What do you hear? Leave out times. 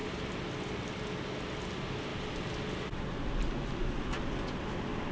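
Street ambience on a wet road with a steady low mechanical hum.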